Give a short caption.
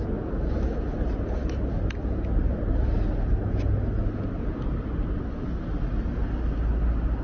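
Steady road traffic noise with a deep rumble, and a few faint sharp clicks.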